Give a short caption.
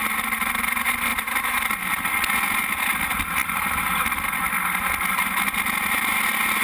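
Open-wheel race car's engine running while the car is stationary, a steady idle heard from the onboard camera, with the pitch drifting up and down slightly a few times.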